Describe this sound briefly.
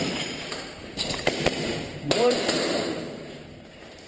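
Footsteps and gear rustle of a player moving fast over a debris-covered concrete floor, coming in several rough bursts of noise.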